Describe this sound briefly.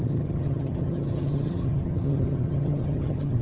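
Mitsubishi Fuso KL-MP35JM city bus's naturally aspirated 12.9-litre 6M70 inline-six diesel running steadily under load as the bus drives along, heard from on board.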